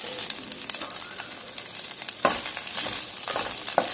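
Fresh drumstick (moringa) leaves sizzling in a hot nonstick kadai as they are tipped in and stirred with a wooden spatula, with small crackles throughout. The spatula knocks against the pan twice, sharply, about two and three and a half seconds in.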